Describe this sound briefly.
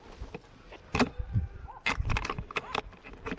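Dry brush and reeds rustling and crackling with irregular sharp knocks as a hunter pushes quickly through the vegetation, the gun-mounted camera jolting and knocking against the shotgun.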